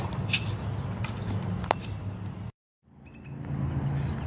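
Tennis ball struck by a racket: a sharp pop just after the start and another near two seconds in, over a steady low rumble. The sound cuts out briefly about two and a half seconds in, then fades back in.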